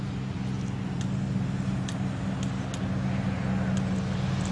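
Steady low motor hum, like an engine running at a constant speed, with a light hiss and a few faint ticks.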